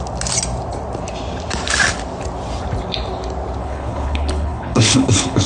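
A person eating eggs and potatoes close to a phone microphone: chewing and mouth sounds with scattered short clicks, the loudest cluster near the end.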